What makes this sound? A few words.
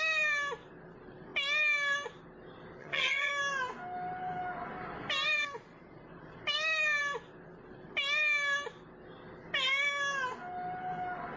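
cat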